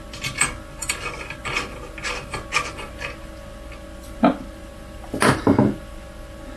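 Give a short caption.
Light metal clicks and taps from handling small M3 screws and a screwdriver at a 3D printer's bed plate.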